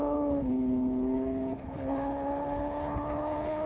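Honda Fireblade's inline-four exhaust at speed on track, recorded close with no wind noise. The engine note holds steady, steps down slightly under a second in, and dips briefly near the two-second mark. It then climbs slowly in pitch as the bike accelerates.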